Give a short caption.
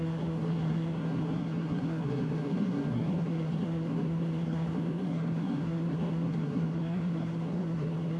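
Floatplane's piston engine and propeller droning steadily in flight, heard from inside the cabin.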